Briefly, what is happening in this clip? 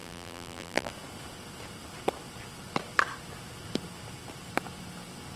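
Softball fielding practice: a string of about eight sharp knocks and pops of the softball, spaced irregularly, over a steady hiss.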